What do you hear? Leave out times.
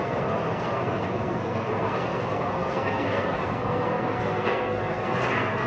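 Immersive media-art soundtrack over the hall's speakers.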